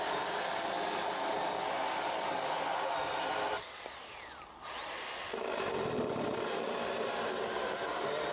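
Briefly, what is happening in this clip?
Milwaukee M12 FHS 12-volt battery hatchet pruning saw cutting through a timber board.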